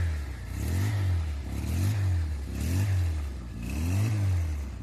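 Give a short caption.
Shifty 900 motorcycle's Fiat 127 four-cylinder car engine being revved over and over.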